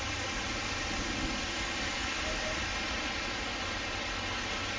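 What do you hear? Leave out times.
Steady hiss of a wet city street in falling sleet, with trams rolling slowly over the junction's tracks.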